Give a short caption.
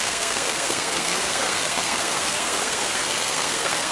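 Steady rain falling on floodwater: a dense, even hiss that does not let up.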